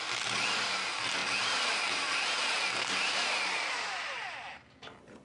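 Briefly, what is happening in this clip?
Corded electric power tool spinning out the head bolts of a Copeland 4R/6R refrigeration compressor. The motor whines up and down again and again, with sharp clicks and knocks throughout.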